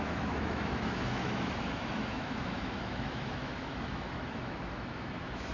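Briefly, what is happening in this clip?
City-centre traffic with buses and cars running, and a fire engine's wail siren rising and falling slowly in the distance for a few cycles before fading under the traffic.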